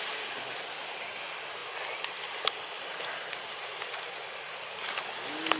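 Steady high-pitched drone of insects in the forest, with a few faint clicks, the sharpest near the end.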